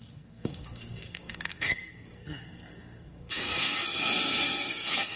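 A few clicks and a sharp knock, then, about three seconds in, a hiss of compressed air lasting about two seconds from a pistol-grip air blow gun blowing out the inside of a rally shock's damper tube; it cuts off sharply.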